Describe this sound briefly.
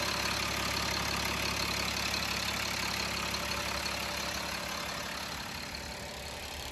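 Caterpillar C7 inline-six diesel engine of a 2007 Thomas Saf-T-Liner C2 school bus idling steadily, its level rising and falling a little.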